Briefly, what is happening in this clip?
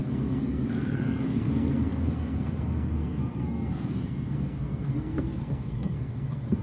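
Fiat Egea's engine and tyre noise heard from inside the cabin while driving.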